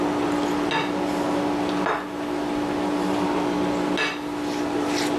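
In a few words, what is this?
spoon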